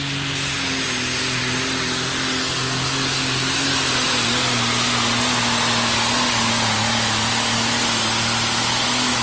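John Deere super stock pulling tractor's turbocharged diesel engine running flat out, pulling the weight-transfer sled down the track. It is a loud, steady engine note over a wide rushing noise, a little louder a few seconds in, with the pitch sagging slightly around the middle.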